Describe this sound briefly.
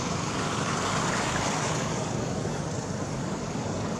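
Road traffic: a run of passing vehicles, the noise swelling and fading in slow waves, with about four louder passes.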